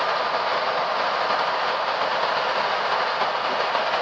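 Steady rushing noise on the flight deck of a Boeing 737 MAX climbing out just after takeoff: airflow past the cockpit and the engines at climb thrust.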